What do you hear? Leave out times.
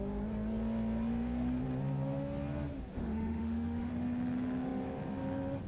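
Rally car engine heard from inside the cockpit, driven hard through a stage. Its pitch climbs under acceleration and drops back again and again as the driver shifts and lifts.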